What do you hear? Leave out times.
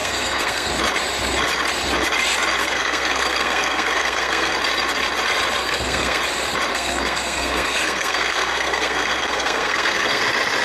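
Milling machine running steadily with a constant motor whine while its drill cuts holes in a cast iron flywheel blank.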